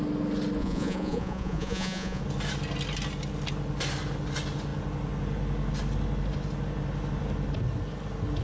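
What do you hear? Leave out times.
Diesel engine of a compact excavator running steadily under load while it lifts and sets a concrete box on chains.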